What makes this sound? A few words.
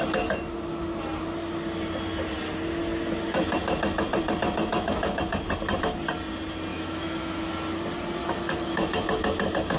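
hydraulic breaker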